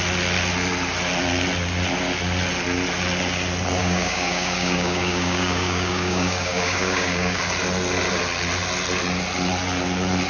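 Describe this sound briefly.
Pressure washer running with a steady motor drone under the hiss of the water jet spraying from the wand onto the truck's floor and door sill.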